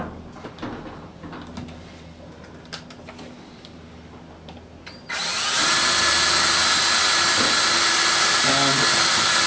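Electric drill with a 1/8-inch bit boring into the edge of a model plane's control surface to drill out a Robart hinge. There is faint handling for about the first half, then the drill starts suddenly and runs with a steady whine.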